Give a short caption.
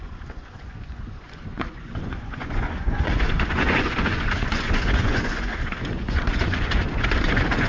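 Mountain bike descending a wet, muddy trail: tyres rolling through mud and over roots, with short knocks and rattles from the bike and wind rumbling on the camera microphone.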